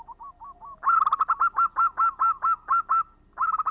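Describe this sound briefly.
Zebra dove (perkutut) cooing.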